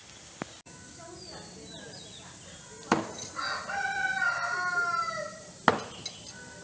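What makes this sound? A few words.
throwing knife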